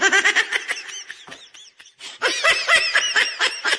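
Young men laughing hard in quick, high-pitched bursts, in two bouts with a short break about halfway through.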